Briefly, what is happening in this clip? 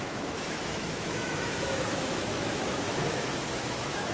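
The Rain Oculus indoor waterfall: water from the acrylic skylight bowl falling two storeys and splashing into the pool below, a steady rushing sound.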